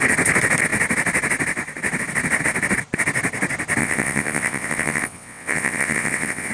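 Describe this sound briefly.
Pencil lead scratching on paper as a drawing is shaded with quick strokes, a dense scratchy hiss that stops abruptly a few times when the pencil lifts.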